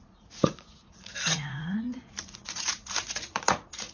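A small cylindrical tube package being opened and handled: a sharp click a little over half a second in, then a run of quick, scratchy tearing and rustling clicks through the second half.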